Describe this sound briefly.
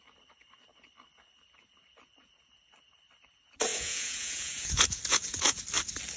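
Three loud slurps of noodles in quick succession.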